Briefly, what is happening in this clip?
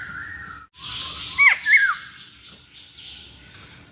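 Masked laughingthrush (poksay Hongkong) calling.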